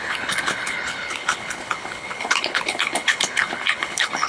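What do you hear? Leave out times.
European badger licking and chewing nut butter off a hand-held crispbread.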